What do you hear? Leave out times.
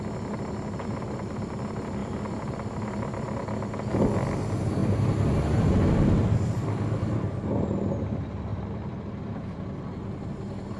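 Caterpillar C13 ACERT diesel engine of a 2009 NABI 40-foot transit bus running steadily, heard from on board, with its cooling fans off.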